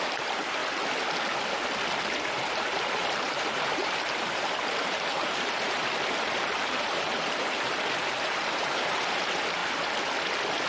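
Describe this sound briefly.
Shallow stream rushing over rocks.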